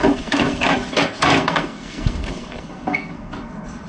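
A quick run of knocks and clunks with cloth rustling, bunched in the first two seconds and then quieter: the handheld camera bumping and rubbing against clothing and the motorcycle as a passenger settles onto the pillion seat.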